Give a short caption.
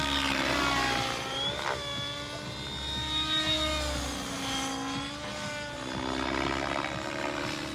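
Electric radio-controlled helicopter flying aerobatics: the whine of its motor and rotors rises and falls in pitch with each manoeuvre.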